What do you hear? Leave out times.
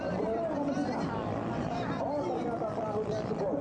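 Small engines of 6–7 horsepower racing ketinting longtail boats running at speed, a steady drone, with a man's voice over it.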